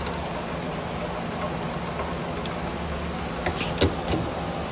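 Metal clinks and knocks from handling a refrigerator's bottom door bracket and screws, with a few separate knocks about four seconds in and near the end, the last one the loudest, over a steady low hum.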